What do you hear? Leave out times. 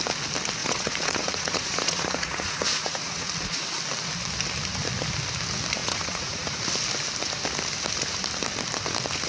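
Steady rain falling, a continuous hiss with a dense patter of individual drops.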